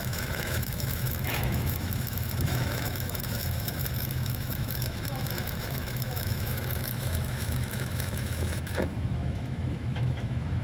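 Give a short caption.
Shielded metal arc (stick) welding with a 1/8-inch Lincoln Excalibur 7018 electrode, running an overhead fillet weld.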